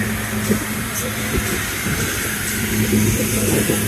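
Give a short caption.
Vehicle driving slowly, heard from inside the cab: a steady low hum of engine and road noise with a faint hiss.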